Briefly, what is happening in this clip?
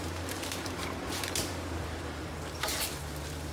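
Footsteps crunching through dry leaf litter, with twigs snapping in irregular sharp clicks, over a steady low hum.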